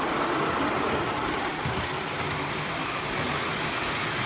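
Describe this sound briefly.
3.5-inch gauge live steam locomotive, LBSC's Heilan Lassie design, running under steam.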